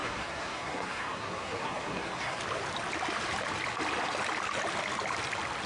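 Shallow, fast-flowing creek running over gravel and stones, a steady rushing of water. About two and a half to four and a half seconds in, a run of louder, irregular splashes and crackles comes over it.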